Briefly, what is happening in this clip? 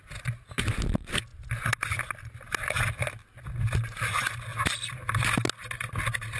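Handling noise from a body-worn action camera as its wearer climbs about on a steel truss bridge: irregular rustling, scraping and knocks.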